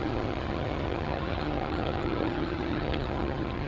Soundscapes > Urban
Cardiff - Quay St
fieldrecording, cardiff, citycentre, city